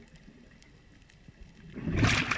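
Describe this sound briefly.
Scuba regulator exhalations underwater.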